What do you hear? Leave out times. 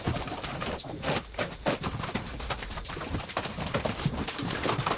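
A large cardboard shipping carton being cut and torn open: a blade scraping along packing tape, tape and cardboard ripping, and repeated knocks and thumps as the box flaps are wrenched apart. The packing tape is stuck fast and takes a long struggle to pull off.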